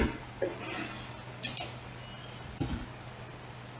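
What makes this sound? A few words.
computer mouse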